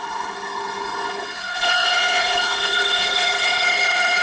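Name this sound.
CNC router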